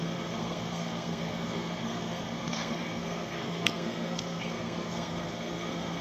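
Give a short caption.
Window air conditioner running with a steady hum, with a few small clicks over it.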